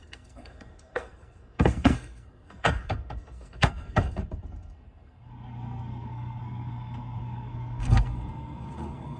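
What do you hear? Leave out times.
Kitchen clatter: a series of knocks and clunks, like cookware and cupboard doors being handled.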